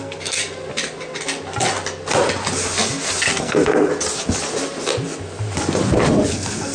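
Corrugated cardboard shipping box being opened: a cutter slitting the packing tape, then the lid and flaps pulled open and folded back, with scraping, rustling and knocks of cardboard, the loudest about two and a half and three and a half seconds in and again near the end.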